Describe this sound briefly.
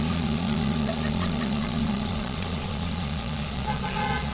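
Steam locomotive whistle.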